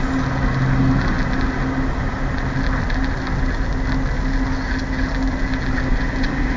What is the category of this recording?
Soundscapes > Nature